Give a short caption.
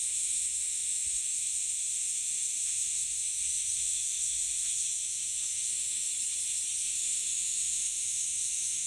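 A loud chorus of summer cicadas: a dense, steady, high-pitched buzzing that never lets up.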